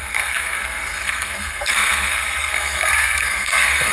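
Ice hockey play in a rink: skate blades scraping on the ice and three sharp clacks of sticks and puck, over a low steady hum.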